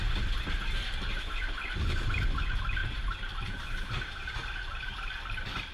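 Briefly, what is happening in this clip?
Onboard a spinning car of a steel wild mouse roller coaster: a steady rumble and rattle of the wheels on the steel track, mixed with wind buffeting the microphone, broken by a few sharp jolts.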